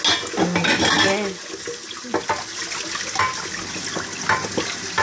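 Dishes and pot lids clinking as they are washed and set into a plastic dish rack, with a kitchen tap running. Several separate sharp clinks come spread through.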